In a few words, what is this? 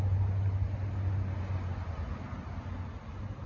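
road traffic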